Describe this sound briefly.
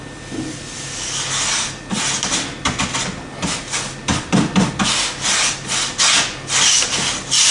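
Paintbrush working linseed oil paint onto a tongue-and-groove wooden panel.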